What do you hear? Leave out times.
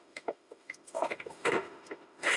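Hands fitting a lubricated rubber sump seal into a dishwasher's steel base: scattered light clicks and rubbing of rubber and wire against the sump.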